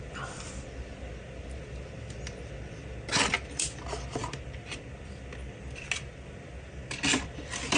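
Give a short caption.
Handling noise over a low room hum: scattered soft clicks and rubs.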